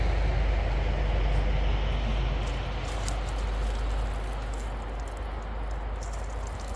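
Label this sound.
pouring water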